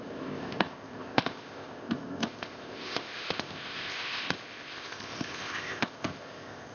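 Aerial fireworks shells bursting: a steady run of sharp bangs at irregular intervals, about two a second.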